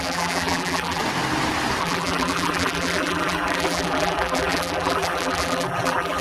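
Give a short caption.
Steady heavy rain, a dense even hiss that starts abruptly.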